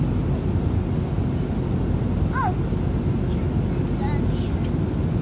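Steady low drone of airliner cabin noise from the engines and airflow, with a few short high-pitched voice sounds over it, one falling in pitch about halfway through.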